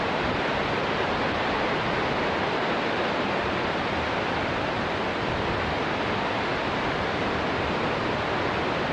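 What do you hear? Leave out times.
Distant ocean surf heard from a clifftop: a steady, even wash of noise with no single wave breaks standing out.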